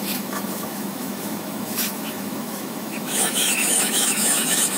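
Fountain pen nib scratching faintly across paper as it writes looping strokes, louder in the second half.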